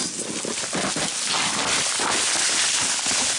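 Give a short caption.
Digging and scraping at a quartz-bearing rock face.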